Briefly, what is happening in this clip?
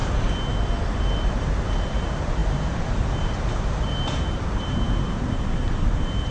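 Scania R520 V8 truck-and-trailer reversing: a steady diesel engine rumble with a reversing alarm beeping at a regular rate throughout.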